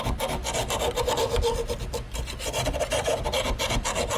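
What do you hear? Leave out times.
Round file rasping in quick back-and-forth strokes inside a small metal tube held in a vise, roughing the bore so it will take solder.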